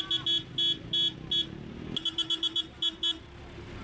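Car horn tooted in rapid short beeps, a dozen or so in two quick runs with a brief pause in between. Then the car's engine runs low and steady.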